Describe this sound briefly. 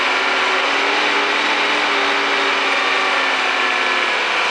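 Timberjack 618 grapple skidder's diesel engine running steadily, its pitch sagging and picking up again several times as the machine works.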